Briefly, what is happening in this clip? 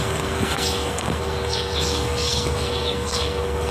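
Small birds chirping throughout, many short high chirps in quick runs, over a faint steady hum.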